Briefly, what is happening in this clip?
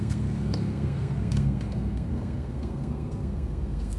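Screwdriver clicking and scraping irregularly against metal parts inside an opened electric water pump's motor housing, over a steady low rumble.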